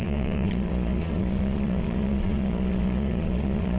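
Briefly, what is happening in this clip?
Cabin sound of a Scania KUB diesel city bus on the move: a steady low engine hum and road rumble, with a few light rattles.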